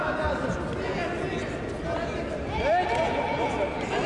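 Several voices talking and calling out in a large, echoing hall, overlapping one another, with one louder rising call about three seconds in.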